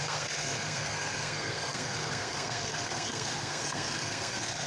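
Steady low background hum with a light tap about half a second in, as a clear plastic cup of popcorn is handled on the stack, and a fainter click near four seconds.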